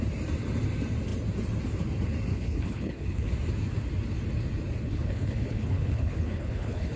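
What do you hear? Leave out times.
Norfolk Southern double-stack intermodal train rolling past, its container well cars making a steady, loud rumble and clatter of wheels on rails.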